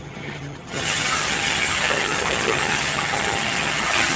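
Kitchen sink tap turned on about a second in, water running steadily into the sink.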